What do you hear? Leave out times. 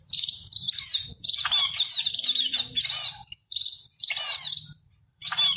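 A flock of house sparrows chirping, with many short, overlapping chirps repeated almost without pause.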